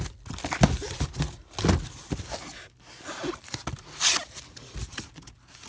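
Cardboard carton and packaging rustling and scraping as gloved hands dig through it, with scattered bumps and a louder scrape about three and a half seconds in.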